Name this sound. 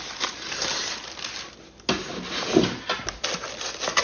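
paper wrapping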